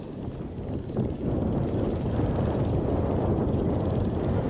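Boat engine running steadily under way, growing louder about one and a half seconds in and then holding level.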